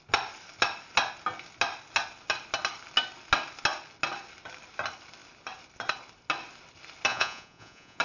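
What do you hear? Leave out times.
Food sizzling in hot olive oil in a stainless steel frying pan, stirred with a utensil that knocks and scrapes against the pan in quick, repeated strokes.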